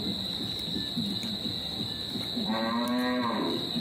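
A single drawn-out low animal call lasting about a second, near three seconds in, with a slightly arching pitch. It sounds over a steady high-pitched whine in the background.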